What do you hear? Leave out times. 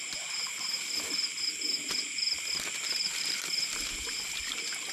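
Steady high-pitched night insect chorus with several overlapping trills, one of them pulsing rapidly, over scattered clicks and small splashes of water.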